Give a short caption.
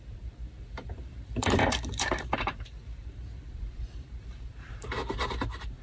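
Small clicks, scrapes and rattles of makeup products being handled.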